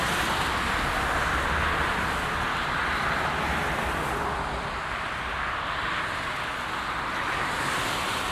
erkrath, hochdahler strasse, autobahn, a3
soundmap: erkrath/ nrw
verkehr auf der A3 aufgenommen morgens im märz 2007 auf einer kleinen autobahnbrücke
project: social ambiences/ - in & outdoor nearfield recordings